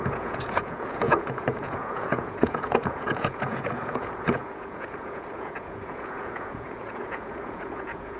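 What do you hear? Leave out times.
Mountain bike rolling down a tarmac lane: a steady rush of tyre and wind noise with irregular sharp clicks and rattles from the bike jolting over bumps.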